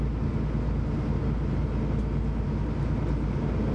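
Passenger ferry's engine droning steadily, heard from inside the cabin, under the wash of water along the hull as the boat runs through choppy water.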